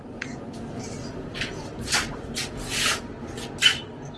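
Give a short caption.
Irregular short scuffing and rubbing noises, a dozen or so brief strokes at uneven spacing.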